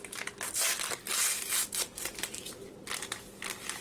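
Plastic inner pouch of Jell-O instant vanilla pudding mix crinkling as it is handled and emptied into a bowl of dry cake mix, in an irregular run of crackles.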